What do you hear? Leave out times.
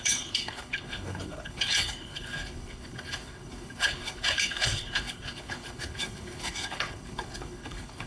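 Small metal parts clicking, clinking and rubbing as they are handled in a sheet-metal housing.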